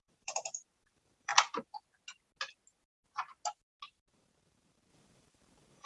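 Computer keyboard keystrokes as a password is typed: an irregular run of light key clicks over the first four seconds, then a single louder key click about six seconds in.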